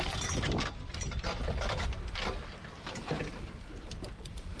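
Wind rumbling on the microphone aboard a small boat, with scattered clicks and knocks of fishing gear and the boat's fittings.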